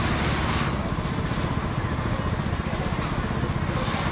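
A small engine running steadily, with a fast, even low pulsing.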